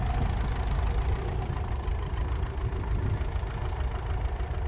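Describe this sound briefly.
Ferguson TEF20's 2.1-litre four-cylinder diesel engine running steadily under load, pulling a two-furrow mounted plough through the soil.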